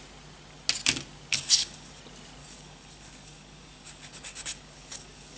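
A few sharp clicks as a small plastic model part and tool are handled, then a quick run of short scratches as a sanding stick is rubbed back and forth on the plastic part.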